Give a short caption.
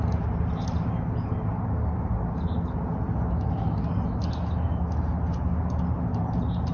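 Steady low outdoor rumble with faint, brief high chirps scattered throughout, from small birds.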